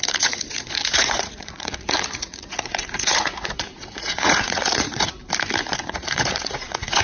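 A 2019 Bowman baseball card pack's foil wrapper being torn open and crinkled by hand: a dense run of crackles and rustles with a couple of short lulls.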